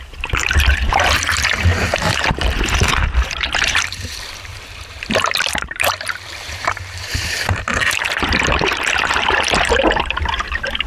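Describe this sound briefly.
Sea water splashing and sloshing against rocks.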